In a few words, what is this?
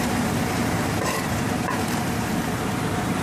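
frying pan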